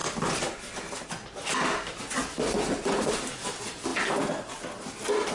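Cardboard packing inserts scraping and rubbing against a corrugated box as they are pulled out by hand, in a series of short scrapes and scuffs.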